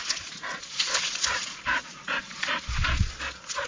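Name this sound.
dog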